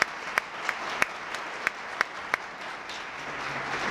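Audience applauding, with a few individual claps standing out sharply close by.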